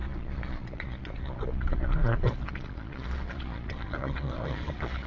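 Pug licking a soft-serve ice cream cone: a run of quick, wet lapping and smacking clicks, over a low steady rumble.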